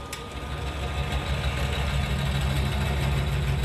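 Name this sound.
lathe drilling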